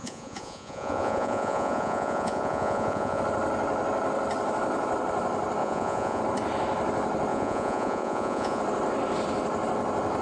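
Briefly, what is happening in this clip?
Richpeace CNC pattern sewing machine stitching a quilted panel.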